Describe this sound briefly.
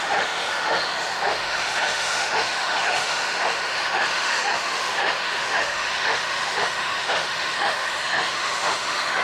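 Narrow-gauge steam locomotive working hard with a freight train.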